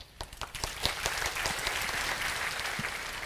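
Audience applauding: a few scattered claps at first, building about half a second in into steady, fairly faint applause.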